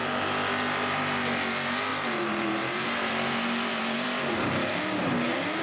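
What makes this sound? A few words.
truck engine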